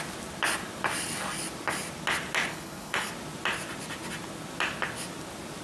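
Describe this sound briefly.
Chalk writing on a blackboard: faint, sharp taps and short scratches as the strokes land, about a dozen at irregular spacing.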